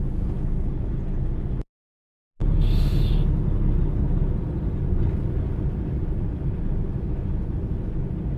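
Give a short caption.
Steady low engine drone heard from inside a vehicle's cab as it rolls slowly behind a truck.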